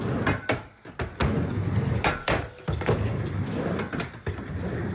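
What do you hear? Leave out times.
Skateboard wheels rolling back and forth across a mini ramp.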